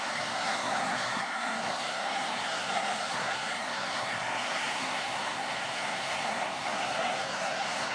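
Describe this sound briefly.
MAP gas torch (TS-8000) burning at full flame: a steady, loud rushing roar as it heats an aluminum boat propeller blade for brazing.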